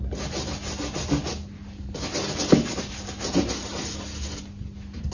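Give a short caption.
Small bristle brush scrubbing back and forth over a leather boot, in three runs of quick strokes separated by short pauses.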